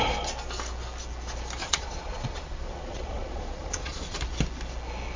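A thin plastic 120 mm case fan and a sheet-metal fan bracket being handled and fitted together. A short rattle at the start fades over about a second, followed by scattered light clicks of plastic and metal parts.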